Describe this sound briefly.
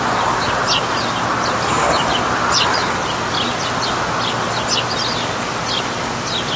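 Outdoor nature ambience: a steady background hiss with many short, high chirps from small birds scattered irregularly throughout.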